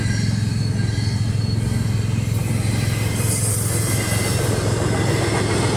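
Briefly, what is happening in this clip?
Double-stack intermodal container freight train rolling steadily through a road crossing: a continuous rumble of wheels on rail as the well cars pass.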